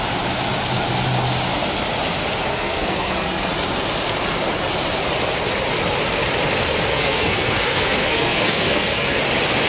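Fountain water jets arching over a footbridge and splashing down: a steady rushing splash that grows slightly louder in the second half.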